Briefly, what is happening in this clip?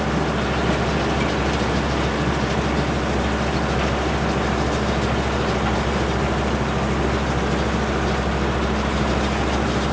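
Tractor engine running steadily under load, driving a round baler-wrapper combination that is baling.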